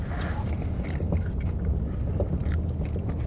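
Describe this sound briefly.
People sipping hot coffee from paper cups, with small scattered mouth sounds and faint clicks over a low steady hum.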